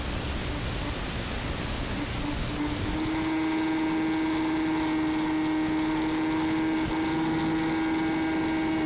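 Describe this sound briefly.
Electric pusher motor and propeller of a Mini Skywalker RC plane running at a steady pitch, heard through the onboard FPV camera's audio.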